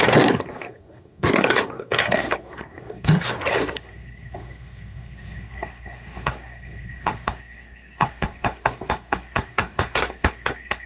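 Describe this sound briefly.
A straw stirring ice in a strawberry latte in a glass jar, in several rustling bursts.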